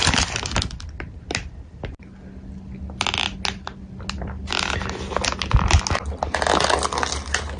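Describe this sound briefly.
Paper food wrapper crinkling and rustling as a piece of fried chicken is handled in it. It comes in spells.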